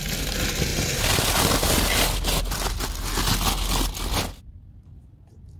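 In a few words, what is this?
aluminium foil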